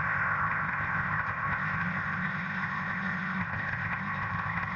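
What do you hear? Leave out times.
Dirt bike engine running under way, its revs rising and falling with the throttle.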